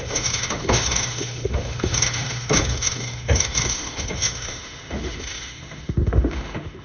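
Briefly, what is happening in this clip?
Footsteps on bare wooden floor and stairs, with irregular knocks, scuffs and rustling as a handheld phone is carried and jostled.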